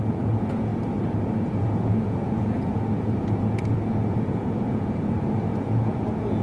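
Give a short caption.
A steady mechanical drone with an even low hum, unchanging throughout.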